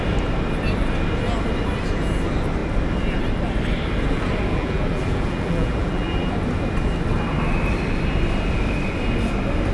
The many sounds from the main concourse of this this very busy railway station. MixPre 6 II with 2 x Sennheiser MKH 8020s.